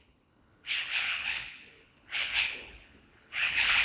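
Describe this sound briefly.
Magpie chattering: rapid rattling calls in bursts.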